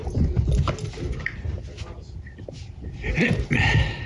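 A small dog making short vocal sounds while playing, with small scattered noises early on and two louder short sounds near the end.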